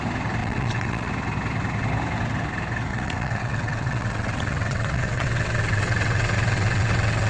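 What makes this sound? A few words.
diesel engine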